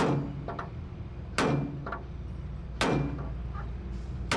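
Hammer blows on a hand rivet snap closing a hot steel rivet in a truck chassis frame: four heavy metallic strikes about a second and a half apart, each with a short ring.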